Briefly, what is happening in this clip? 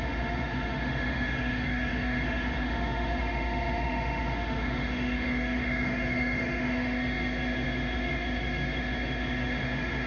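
Aircraft engine noise heard from inside the cabin: a loud, steady drone with several held whining tones over a low rumble.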